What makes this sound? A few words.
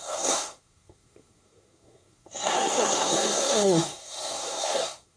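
sneeze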